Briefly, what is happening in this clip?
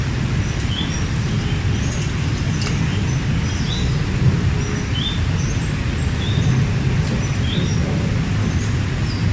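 Outdoor ambience.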